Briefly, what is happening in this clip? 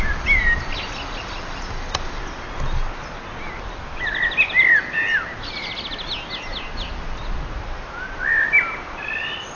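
Birds chirping.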